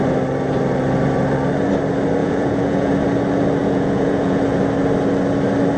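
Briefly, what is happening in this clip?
New Holland T7.245 tractor's six-cylinder diesel engine running steadily under load while pulling a five-furrow plough.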